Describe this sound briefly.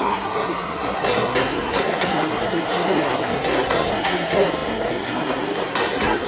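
R160 subway train accelerating out of the station.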